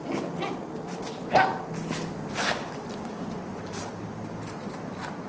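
Shoes scuffing and shuffling on stone paving during kung fu footwork, with short sharp swishes and scrapes every second or so, the loudest about one and a half seconds in.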